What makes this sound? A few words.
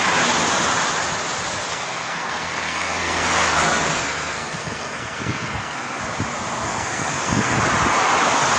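road traffic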